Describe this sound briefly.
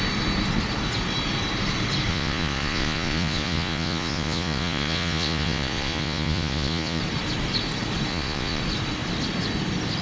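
Boeing 767 jet engines running at low taxi power: a steady rumble with a faint high whine held on one pitch.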